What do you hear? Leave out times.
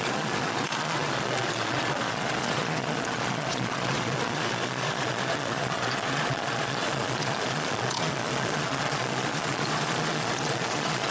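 Hot oil sizzling steadily in a deep fryer as fish paste is slid into it off a long metal knife.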